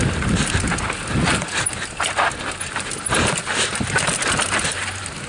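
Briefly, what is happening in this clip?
Raleigh Tekoa 29er hardtail mountain bike clattering down a rocky trail: a dense, irregular run of knocks and rattles as the tyres hit the rocks, with low thumps and rolling tyre noise.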